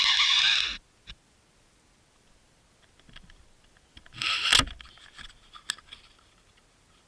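Water rushing past an underwater fishing camera as it is reeled up on the line, stopping after about a second. About four and a half seconds in comes one loud knock in a short burst of water noise, followed by a few fainter knocks and clicks.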